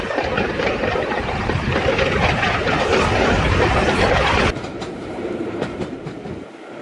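Steam locomotive hauling a train passes close by, its running noise and wheel clatter growing louder until it cuts off suddenly after nearly five seconds. Then comes the steadier, quieter sound of the train rolling, heard from aboard.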